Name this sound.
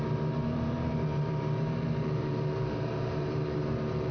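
outboard motor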